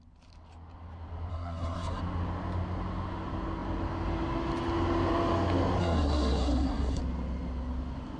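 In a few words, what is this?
vehicle engine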